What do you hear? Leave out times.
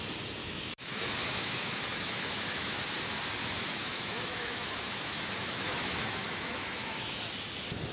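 Water released through the open crest gates of the Hemavathi dam's full reservoir, rushing down the spillway in a loud, steady roar of white water.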